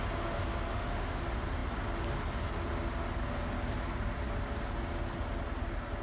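Electric locomotive moving off along the station tracks: a steady rumble of wheels on rail with a faint hum from its motors, growing a little quieter near the end as it draws away.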